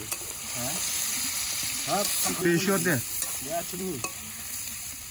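Metal spatula stirring and scraping chicken and potato curry in a steel wok, the food sizzling as it fries. A few sharp clinks of the spatula against the pan.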